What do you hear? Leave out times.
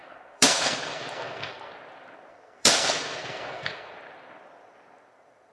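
Ten rifle shots.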